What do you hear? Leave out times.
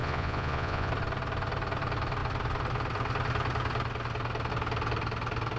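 Fire trucks' diesel engines rumbling as they drive slowly past.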